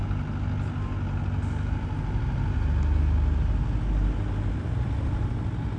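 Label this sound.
diesel engine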